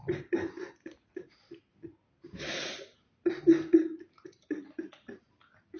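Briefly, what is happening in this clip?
A man fake-crying.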